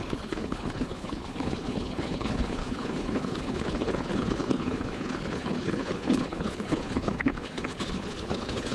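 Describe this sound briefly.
A mountain bike being ridden over rough trail: a continuous rattling, crackling rumble from tyres and frame, dotted with many small sharp knocks.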